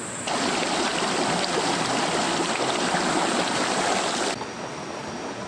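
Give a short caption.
Rocky stream flowing steadily.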